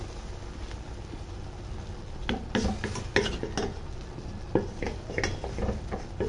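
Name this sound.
spatula stirring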